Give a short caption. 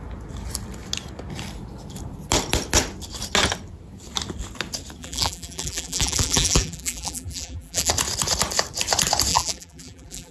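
Fingers tapping on ball-shaped toy-surprise lollipops.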